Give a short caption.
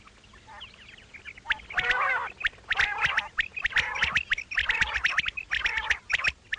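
Quail calling in a dense, rapid run of short repeated calls.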